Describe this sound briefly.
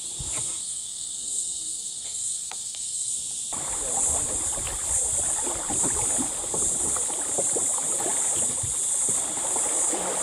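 Kayak being paddled.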